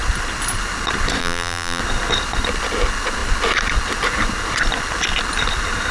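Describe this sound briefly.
Long grass brushing and crackling against a camera dragged low through it, with a steady rustle and a low rumble, and many short crackles and clicks.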